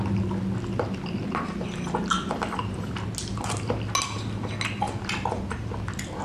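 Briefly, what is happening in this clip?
Eating at close range: chewing and mouth sounds, with a metal spoon clinking and scraping against a ceramic bowl of soupy seblak.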